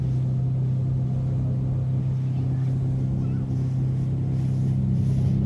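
Motorboat engine running steadily at a constant low pitch, heard from on board; its pitch drops suddenly right at the end.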